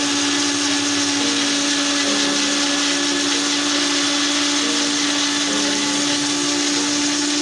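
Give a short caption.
Electric countertop blender running at a steady speed, its motor giving a constant hum over the whirr of the liquid being churned.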